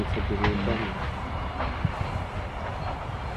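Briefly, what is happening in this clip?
Railway carriage rolling along the track: a steady low rumble with a few sharp clicks of the wheels over rail joints, and voices talking.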